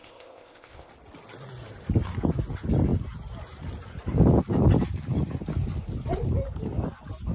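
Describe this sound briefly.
English Pointer puppies lapping milk from a shared tray: irregular wet lapping and smacking sounds.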